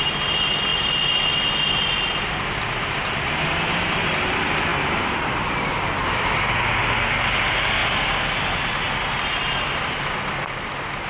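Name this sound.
bus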